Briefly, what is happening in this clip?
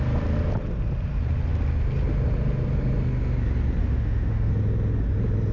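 Honda Africa Twin's parallel-twin engine running while riding on gravel, its note rising and falling several times with the throttle. Mixed with wind noise and scattered knocks from the gravel road surface.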